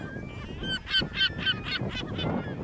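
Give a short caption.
A flock of gulls calling.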